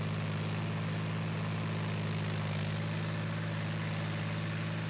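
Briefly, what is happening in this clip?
BVP-1 infantry fighting vehicle's UTD-20 V6 diesel engine running steadily while the vehicle drives over a muddy track, with track clatter and wind, heard from on top of the hull.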